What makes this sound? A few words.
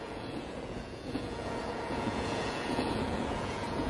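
freight train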